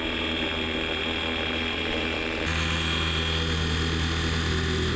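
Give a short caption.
Fly Wing UH-1 Huey RC helicopter in flight: the steady high whine of its brushless motor over the low hum of the spinning rotor.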